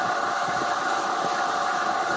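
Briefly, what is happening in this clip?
2018 Triumph Tiger 800 XRt's inline three-cylinder engine running steadily at a constant cruising speed, a steady hum with no change in pitch.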